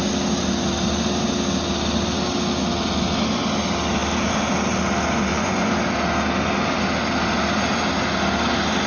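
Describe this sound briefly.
Engine of a trailer-mounted crack-sealing melter running steadily at a constant pitch while it pumps hot sealant to the applicator wand.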